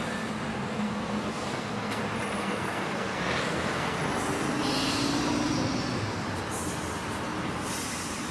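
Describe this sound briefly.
City traffic heard while driving.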